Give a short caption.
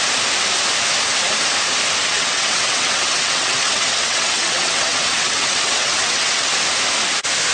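Waterfall: water pouring over tiered rock ledges into a pool, a steady loud rush of water.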